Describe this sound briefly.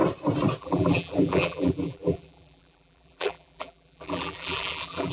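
Wooden rolling pin rolled back and forth over small pieces of dough on a board, rolling out momo wrappers: rapid runs of rubbing, knocking strokes in several spells, with short pauses between them.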